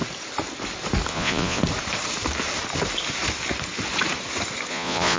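Belgian draft horses walking downhill over dry fallen leaves on the forest floor: irregular hoof thuds with leaves rustling under them.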